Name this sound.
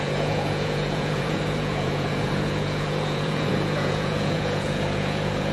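aquarium pump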